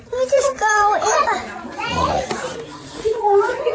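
A young girl's high-pitched voice calling out without clear words, once near the start and again near the end.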